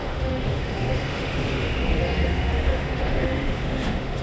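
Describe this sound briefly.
City bus's diesel engine running close by, a steady low rumble over street traffic noise.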